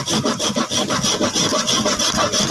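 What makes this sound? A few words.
grater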